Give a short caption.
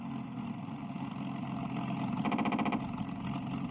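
Onboard sound generator of an electric scale RC Spitfire playing a Rolls-Royce Merlin engine sound through its speaker while the propeller turns.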